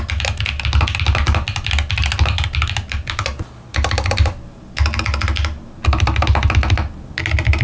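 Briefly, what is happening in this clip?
Typing on a Zenith 65% custom mechanical keyboard with Holy Panda tactile switches on a brass plate: quick runs of loud, clacky keystrokes in bursts, broken by short pauses.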